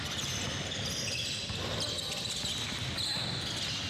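Basketball game sounds: a ball bouncing on a gym floor, with short high squeaks through the game noise.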